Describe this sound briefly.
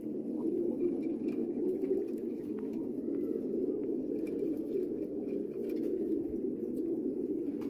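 A flock of fancy domestic pigeons cooing continuously, many low coos overlapping into a steady warbling murmur, with a few short clicks now and then.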